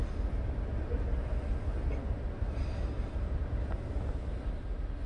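Steady low rumble of a Freshwater class ferry's machinery running while the ship waits at the wharf, heard inside its upper passenger cabin.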